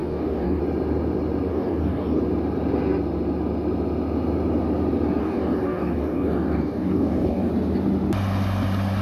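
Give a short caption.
Komatsu crawler bulldozer's diesel engine running steadily as the machine pushes soil and rocks.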